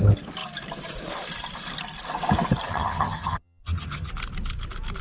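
Water poured from a collapsible plastic water carrier into a small metal camping kettle, faint. After a short break about 3.5 seconds in, faint rapid ticking.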